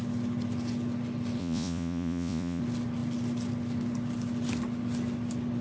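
A steady low hum, with faint scattered rustles and light ticks from a hand stroking a rabbit's fur on grass.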